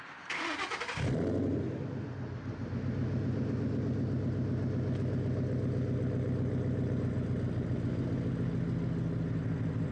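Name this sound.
car engine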